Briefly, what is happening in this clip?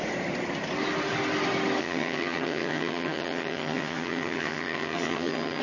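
Union Pacific streamlined passenger cars rolling past on the rails, a steady rushing rumble of wheels on track.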